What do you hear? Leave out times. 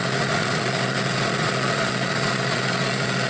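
Quincy air compressor running steadily under load as the tank pressure climbs to about 150 psi.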